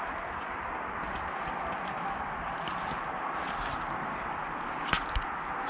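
Countryside ambience: a steady rushing hiss, with small birds giving short high chirps and ticks. A sharp click and a low thump come a little after five seconds in.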